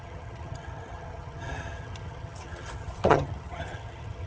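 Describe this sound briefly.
Someone kicking a weathered wooden picnic table with a metal frame to stir up any wasps or hornets nesting in it: about four separate thuds, the first two loudest.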